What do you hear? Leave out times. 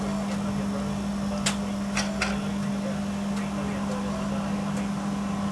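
A steady low hum over a background of noise, with a few faint clicks.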